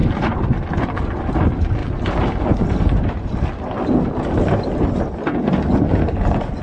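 Wind buffeting the microphone, with the catamaran's headsail flapping and rustling in the breeze.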